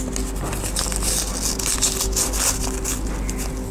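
Paper card and cardboard earbud box rustling and crinkling as they are handled, with a cluster of quick crackles in the middle.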